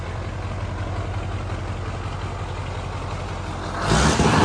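Scania truck's diesel engine idling through a single vertical exhaust stack, then revved hard about four seconds in.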